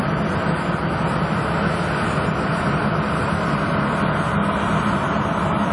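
A tractor engine and the fan of a tractor-mounted air-blast cannon sprayer, running steadily while spraying: an even drone with a constant low hum.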